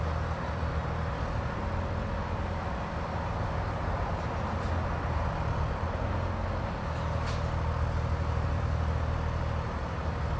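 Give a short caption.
A heavy diesel engine runs steadily at a constant speed.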